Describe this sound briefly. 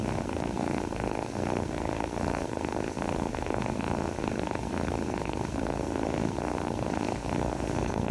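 Kitten purring softly and steadily.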